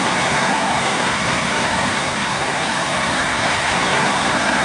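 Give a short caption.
Trains at a station platform: a South West Trains Class 158 diesel multiple unit running with a steady low engine hum, and a Class 444 electric unit moving along the platform.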